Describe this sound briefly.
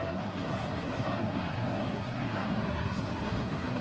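Freight train's double-stack container cars and trailer-carrying flatcars rolling past: a loud, steady rumble of steel wheels on rail, with faint thin squealing tones from the wheels.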